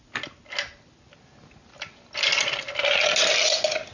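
A stirred cocktail strained from a glass mixing glass through a metal strainer onto ice cubes in a rocks glass: a few light clinks, then about a second and a half of louder rattling ice and splashing liquid against the glass past the middle.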